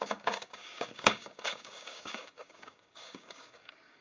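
A cardboard model box being opened by hand: a run of rustling, scraping strokes of the flap and card, with one sharp snap about a second in.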